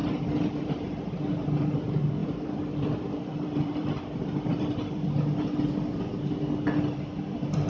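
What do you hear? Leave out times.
Steady low mechanical hum with a constant tone, unchanging throughout.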